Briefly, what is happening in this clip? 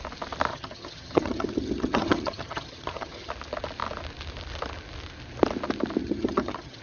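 Mountain bike rattling and clicking as it rolls over a rough concrete lane, with a few short runs of rapid, even ticking.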